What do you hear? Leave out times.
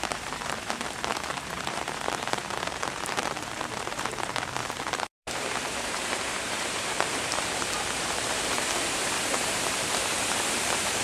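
Heavy rain pattering densely on wet pavement and flooded street.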